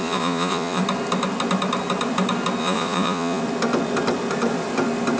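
Vinyl cutter's motors jogging the cutting head and material in short steps, a rapid, uneven series of clicks with a faint whine, as its LED pointer is lined up on a registration mark for contour cutting.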